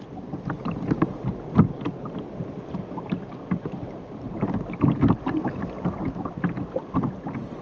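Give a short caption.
Sea kayak under way: water splashing and gurgling along the hull and paddle blades, with scattered sharp clicks and splashes and some wind on the microphone.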